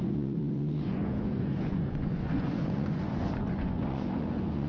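Motorcycle engines running steadily at riding speed, with the engine note shifting slightly in pitch.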